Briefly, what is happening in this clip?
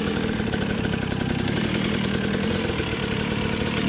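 Dirt bike engine running.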